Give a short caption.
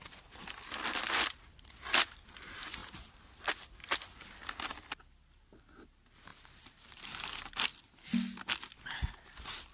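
Dry reed stems rustling and crackling as they are packed by hand into a wooden frame and pressed down with a wooden board.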